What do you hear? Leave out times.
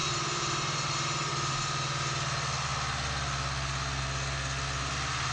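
Deutz-Fahr DX 3.65 tractor's 70 hp air-cooled Deutz diesel running steadily, heard from inside the cab while it drives a Pöttinger NovaDisc 265 disc mower, with a steady whine over the engine. Its low drone changes a few times.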